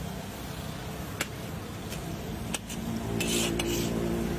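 Long metal spatula scraping and clicking against a large iron kadhai as onions and curry leaves fry in oil, over steady street traffic. From about three seconds in, a motor vehicle's engine hum grows louder.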